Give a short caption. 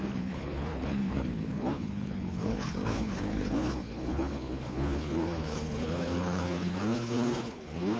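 Honda CRF250R's four-stroke single-cylinder engine, heard from on the bike, revving up and down under hard riding as the throttle is opened and closed and gears are changed.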